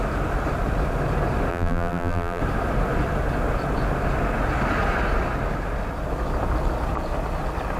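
A car being driven: a steady low rumble of engine, tyres and road.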